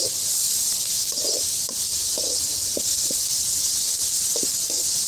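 Chopped onions, mint and curry leaves sizzling in hot oil in a metal kadai, with short scrapes and taps of a metal spatula against the pan as they are stirred.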